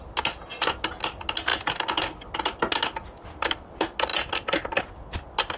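Ratchet wrench clicking in quick runs of strokes as the oil cooler pipe fittings are tightened.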